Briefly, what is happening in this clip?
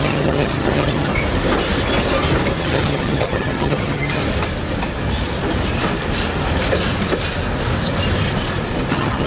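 Long rake of loaded engineering hopper wagons rolling past at low speed, wheels rumbling and clattering over the rail joints, with some high-pitched wheel squeal.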